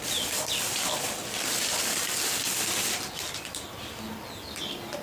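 Plastic packaging rustling and crinkling as it is handled and opened by hand, with small clicks, loudest from about one and a half to three seconds in.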